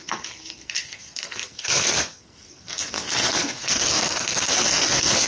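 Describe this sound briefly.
Shopping bag rustling in irregular bursts as groceries are pulled out of it.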